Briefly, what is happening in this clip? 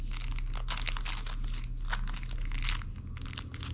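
Thin plastic packaging crinkling as it is handled: a mailer bag and small clear plastic bags.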